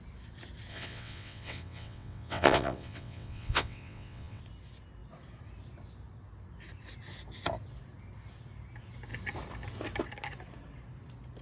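A knife cuts through 100% cotton denim on a wooden board, with a few sharp knocks of the blade or hand against the wood; the loudest come about two and a half and three and a half seconds in. A low, steady hum runs underneath.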